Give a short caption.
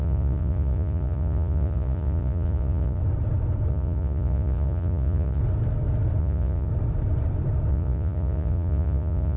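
Single-engine piston propeller aircraft running steadily at low power while taxiing, heard from inside the cockpit as a deep, even drone.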